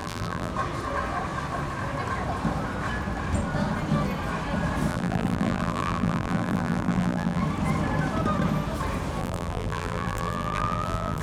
Soundscapes > Urban
Street sounds in downtown Chicago, including a drummer playing buckets, a saxophonist, cars, street noise.